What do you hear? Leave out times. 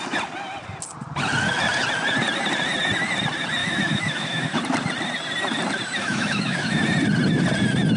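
Battery-powered John Deere Gator ride-on toy driving over dirt: its electric motor and gearbox give a steady, wavering high whine.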